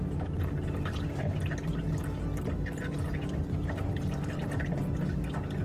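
Engine oil dripping and trickling as it drains from the oil filter housing, with small clicks and one sharper knock about a second in as the housing is worked out by hand. A steady low hum runs underneath.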